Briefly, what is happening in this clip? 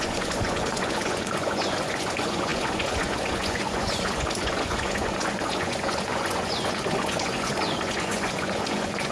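Goat tripe curry in coconut gravy simmering in a wok: a steady bubbling with many small pops and crackles.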